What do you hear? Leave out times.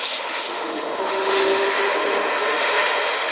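Jet engines of an Airbus A330-300 (Rolls-Royce Trent 700s) as the airliner rolls out after touchdown. There is a whine slowly falling in pitch.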